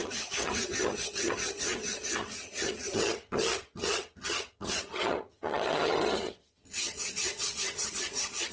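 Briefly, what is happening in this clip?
Hand wire brush scrubbing heavy rust off an old steel meat cleaver blade.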